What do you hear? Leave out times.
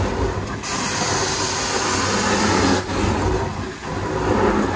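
Hot-water extraction carpet-cleaning wand hissing as it sprays and sucks water from the carpet. The hiss comes and goes in repeated strokes over a steady low hum from the vacuum line.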